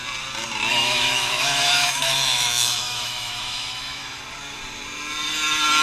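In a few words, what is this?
motorcycle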